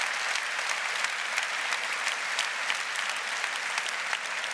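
Theatre audience applauding: a steady wash of many hands clapping, with single sharp claps standing out from it.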